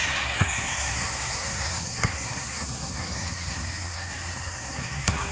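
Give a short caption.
A basketball being dribbled, shot and bouncing on an outdoor asphalt court.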